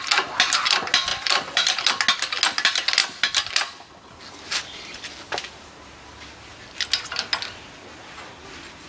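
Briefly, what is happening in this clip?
A shop press being worked to push a new front hub bearing into an ATV steering knuckle.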